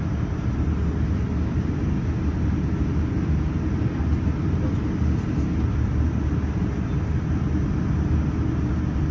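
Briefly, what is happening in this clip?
Steady low rumble inside the cabin of a Boeing 787-9 airliner, from its Rolls-Royce Trent 1000 engines and the airframe, with an even hiss above it.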